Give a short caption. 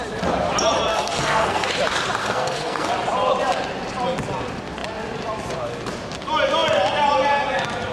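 Basketball being dribbled and bounced on a sports-hall court, with players' voices calling out in the echoing hall.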